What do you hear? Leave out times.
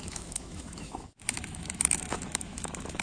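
Bonfire of sticks and paper kindling catching and crackling.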